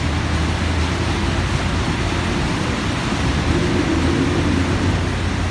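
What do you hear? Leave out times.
Steady downpour of monsoon rain, an even hiss, with the low hum of buses and cars driving along the wet road underneath it.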